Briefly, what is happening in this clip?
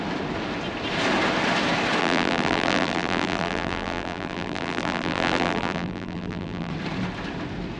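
Rain and gusting wind mixed with the hiss of traffic on a wet road.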